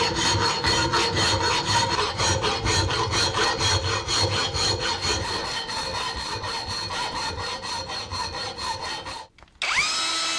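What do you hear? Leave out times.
A power tool spinning a mounted grinding stone inside the holes of an old metal pulley, grinding away burrs. It runs in three spells.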